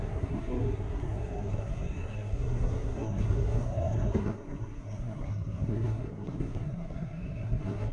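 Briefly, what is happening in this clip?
Keio 8000 series commuter train heard from inside the car: Hitachi IGBT-VVVF inverter and traction-motor whine over a deep running rumble. The whine falls slowly in pitch as the train slows on the approach to a station, with a few wheel clicks over rail joints.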